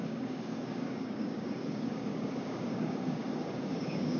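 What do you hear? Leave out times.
Subway train heard from inside the car while running: a steady rumble of wheels on the track.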